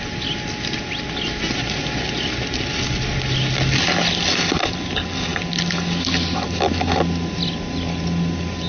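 Wolfdog pup sniffing and nosing in dry dirt and grass close to the microphone: faint scratching and rustling, with a few sharp clicks about halfway through and again a little later. Faint bird chirps in the background.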